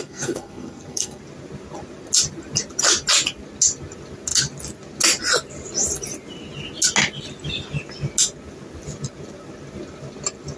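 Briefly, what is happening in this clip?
Mouth sounds of snails being eaten from the shell.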